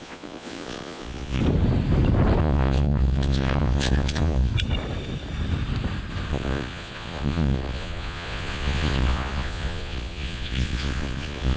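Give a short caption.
Wind buffeting a GoPro's microphone while skiing downhill, with the hiss and scrape of skis on snow.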